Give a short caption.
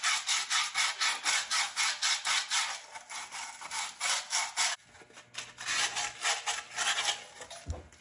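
Fine sandpaper rubbed by hand over the cast-iron liner seats inside the bores of a Continental Z134 engine block, lightly sanding them so nothing can tear the new wet liners' O-rings.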